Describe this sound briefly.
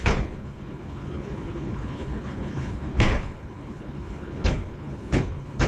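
Steady low hum of mechanical-room machinery, with about a dozen scattered knocks and clicks as a metal access door and its latches are handled.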